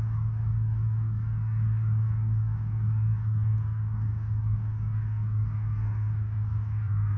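An engine running at a steady speed: a constant low hum with an even rushing noise over it.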